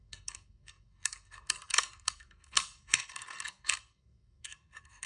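Irregular light clicks and short scrapes as a flathead screwdriver pushes Glock magazine spring coils back into the magazine body, metal tapping and rubbing against the magazine and its extension.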